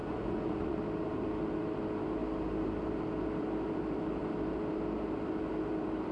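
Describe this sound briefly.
2017 Jeep Renegade Trailhawk driving slowly over a rough dirt road.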